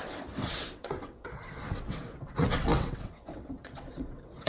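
Cardboard box being opened by hand: flaps pulled and cardboard scraping and rustling in irregular stretches.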